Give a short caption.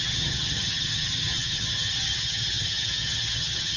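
Steady chorus of insects chirring, a high, even drone, with faint distant voices now and then.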